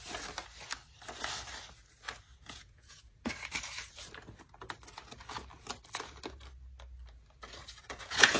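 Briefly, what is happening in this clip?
Paper banknotes and the clear plastic pockets of a ring-binder cash envelope rustling and crinkling as bills are pulled out and leafed through by hand.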